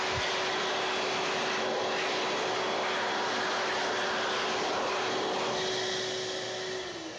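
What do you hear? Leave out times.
Electric hand dryer running at full speed: a loud, steady rush of air with a constant motor hum.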